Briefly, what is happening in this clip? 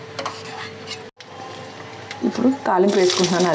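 Cashews, and later dried red chillies, sizzling in hot oil in a steel kadai, with a steel slotted spoon stirring and scraping against the metal in several squealing passes.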